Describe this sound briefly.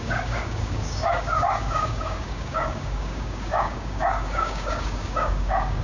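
An animal calling.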